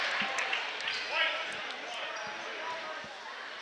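Gymnasium crowd chatter with a few scattered thuds of a basketball bouncing on the hardwood court.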